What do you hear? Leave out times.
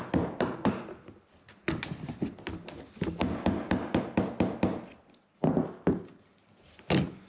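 Rubber mallet tapping black T-trim into the routed groove along the edge of a lightweight plywood cupboard door.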